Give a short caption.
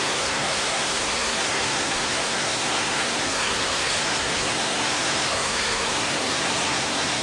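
F/A-18 fighter jet engines running on a carrier flight deck: a loud, steady jet roar.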